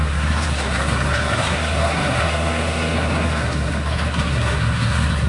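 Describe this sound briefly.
Monster truck engine running at low, steady speed as the truck rolls slowly over dirt.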